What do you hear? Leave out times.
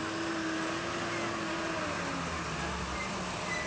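A motor vehicle driving, with steady engine and road noise.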